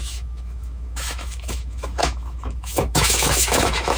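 Tarot cards being handled and shuffled: a few faint slides and clicks, then a quick run of rapid card flicks in the last second.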